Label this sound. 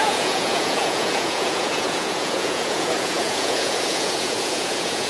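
waterfall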